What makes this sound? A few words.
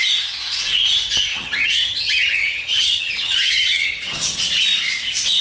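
cockatiel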